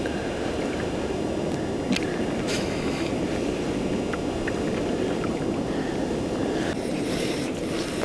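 Steady wind buffeting the microphone and ocean water lapping at a fishing kayak. There is one sharp click about two seconds in.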